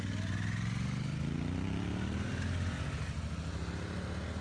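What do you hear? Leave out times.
Honda Africa Twin parallel-twin motorcycle engine idling. After a cut, adventure motorcycles pull away, their engine pitch rising steadily as they accelerate.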